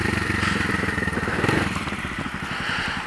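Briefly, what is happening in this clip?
Suzuki GN250's single-cylinder four-stroke engine through a short megaphone exhaust, running with a rapid, even beat of exhaust pulses as the bike pulls away from a stop. The owner calls the exhaust loud.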